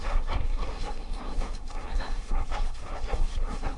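Weimaraner panting rapidly and evenly, about four breaths a second: the heavy panting of a bitch in labor before her first puppy is born.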